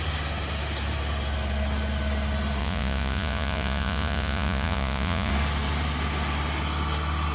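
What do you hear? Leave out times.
Heavy diesel engine of earthmoving machinery running steadily with a deep drone, swelling slightly in loudness a few times.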